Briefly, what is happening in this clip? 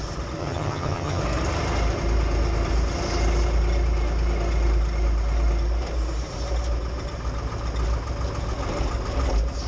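IHC 633 tractor's diesel engine running, heard from inside the cab.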